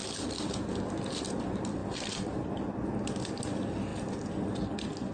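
A person biting and chewing a piece of crispy breaded fried chicken, the crust crunching in a run of crackly bites.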